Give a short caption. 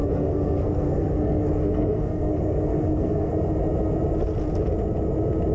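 Engine of a moving road vehicle running steadily under way.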